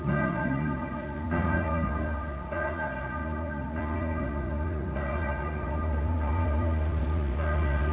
Late afternoon busker plays in time, sort of, with the cathedral bell.